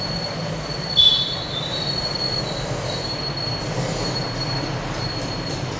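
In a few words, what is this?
squeal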